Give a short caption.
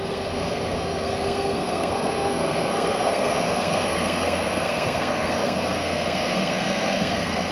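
Boeing 737-300 with CFM56-3 turbofan engines running at ground idle: a steady rushing rumble under a thin high whine.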